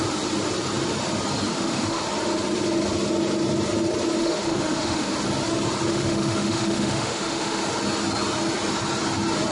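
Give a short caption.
Steady running noise of machine tools on a bearing production floor: an even mechanical hum and hiss with a few faint steady tones.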